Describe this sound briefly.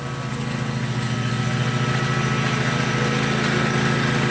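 John Deere 636M stand-on mower running steadily with its blades cutting grass, growing louder as it drives closer.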